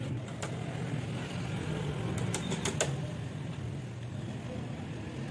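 Light hammer taps on a wooden cage frame: a single tap about half a second in, then three quick taps around two and a half seconds in. A steady low hum runs underneath.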